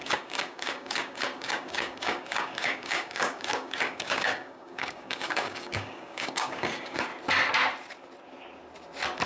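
Tarot deck being shuffled hand to hand: a quick run of card slaps and flicks, about four or five a second, that stops briefly near the end.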